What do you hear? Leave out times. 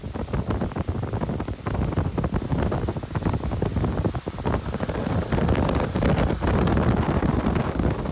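A car driving at speed on a rain-soaked highway: a loud, steady rush of tyre and wind noise, with wind buffeting the microphone.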